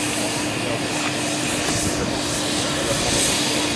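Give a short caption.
Steady aircraft engine noise, a continuous rush with a constant hum, with indistinct voices of people nearby.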